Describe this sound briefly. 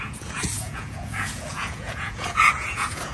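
A dog panting in quick short breaths.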